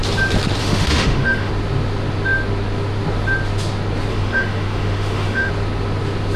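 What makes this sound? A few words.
patient monitor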